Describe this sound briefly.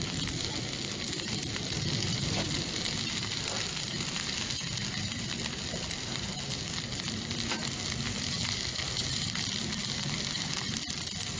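Sausages frying in oil in a cast-iron skillet over a small wood-fired stove: a steady sizzle with scattered small pops.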